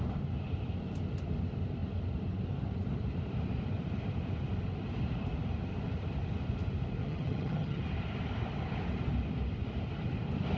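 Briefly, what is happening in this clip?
Cabin noise of an N700-series Shinkansen running at speed: a steady deep rumble under a rushing hiss.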